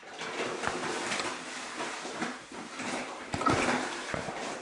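A cat's body and fur rubbing against the camera and its microphone: continuous rustling and scraping handling noise with scattered knocks, the loudest a sharp knock a little past halfway.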